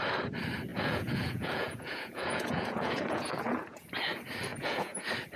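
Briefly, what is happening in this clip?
Mountain biker panting hard while racing downhill, over the constant rattle and knocking of the bike and rumble of the tyres on a bumpy dirt trail.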